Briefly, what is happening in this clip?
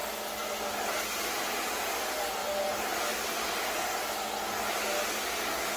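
Handheld blow dryer running steadily while it blow-dries wet hair straight through a brush: a continuous rush of air with a steady whine.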